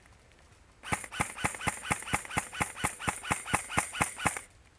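Airsoft rifle firing a steady run of about fifteen rapid shots, roughly four a second, starting about a second in and stopping after about three and a half seconds.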